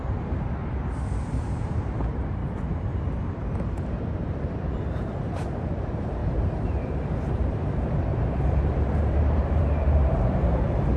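City street ambience: a steady low rumble of road traffic, growing louder near the end, with a brief hiss about a second in.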